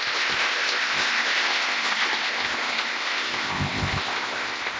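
Heavy rain pouring down in a storm at sea, a steady dense hiss, with a few low thuds about four seconds in.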